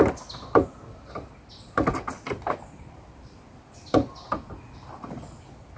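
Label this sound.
bird tapping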